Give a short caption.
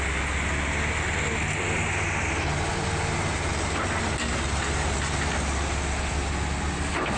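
Diesel engine of a CAT tracked hydraulic excavator running steadily while the bucket works crushed-stone gravel.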